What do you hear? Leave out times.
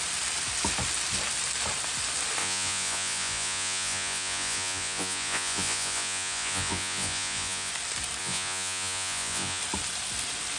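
Shrimp and pineapple fried rice sizzling in a skillet, with a steady hiss, while a wooden spatula stirs and tosses it. Frequent irregular scrapes and taps come from the spatula against the pan.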